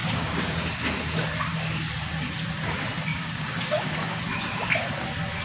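Water running and trickling steadily, with scattered small drips and a low steady hum underneath.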